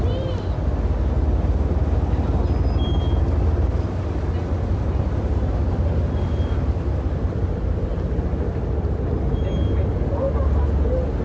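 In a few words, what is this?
boat engine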